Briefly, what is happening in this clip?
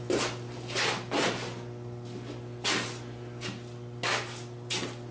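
Scattered knocks and clatters of tools and objects being picked up and moved while rummaging through a workshop, with footsteps, over a steady low hum.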